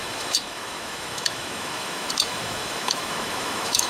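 Light handling clicks, about five short sharp ticks spread unevenly over four seconds, the loudest about half a second in, against a quiet room.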